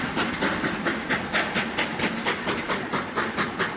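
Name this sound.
steam locomotive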